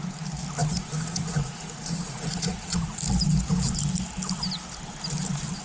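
Soft rustling, scratching and light crackling of dry grass nest material as an adult bird shuffles and settles onto its ground nest, with a few faint, short high chirps.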